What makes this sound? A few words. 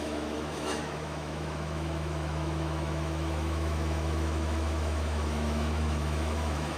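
machine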